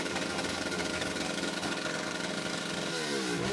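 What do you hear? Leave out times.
Hyosung Aquila V-twin motorcycle running near idle.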